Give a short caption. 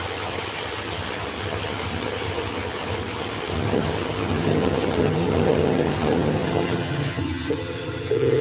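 Steady rain with rolls of thunder.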